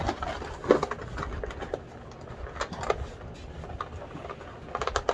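Cardboard and plastic toy packaging being handled: scattered taps, clicks and rustles, with a quicker run of clicks near the end.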